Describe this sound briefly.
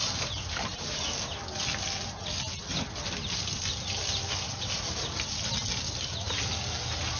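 Hose water spraying onto pigs and a wet concrete pen floor: a steady hiss with small splashes.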